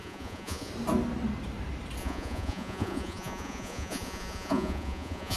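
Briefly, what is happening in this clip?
3D wire bending machine running, its bending head swinging into new positions.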